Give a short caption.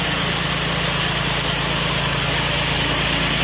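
Tractor engine running steadily as it drives along, pushing a tyre scraper over a concrete barn floor: a low hum under a broad rushing noise.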